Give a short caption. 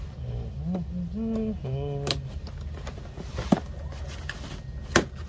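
Cardboard box being handled and opened by hand: scattered knocks, taps and scrapes of cardboard and packing tape.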